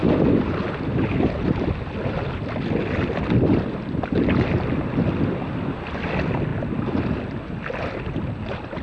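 Wind buffeting the microphone over small sea waves lapping, coming in uneven gusts with louder surges near the start and about three and a half seconds in.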